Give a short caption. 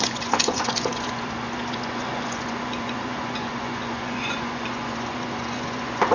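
Chicken pieces and their juices pouring from a bowl into a pot of tomato-onion puree.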